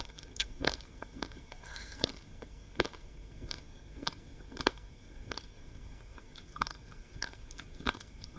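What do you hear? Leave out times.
Close-up crunching and chewing of dry, uncooked basmati rice grains: a steady run of small, sharp, irregular cracks as the hard grains break between the teeth.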